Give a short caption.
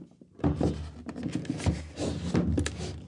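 Handling and opening a small cardboard box of microphone accessories on a table: irregular knocks, scrapes and rustling of cardboard and packaging.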